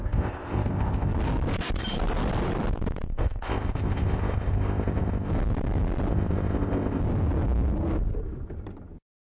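Dashcam microphone recording of a car crash, very loud throughout: a short tone in the first second, heavy impacts about two and three and a half seconds in, then a continuous loud rumble and rushing noise that fades near the end and cuts off abruptly.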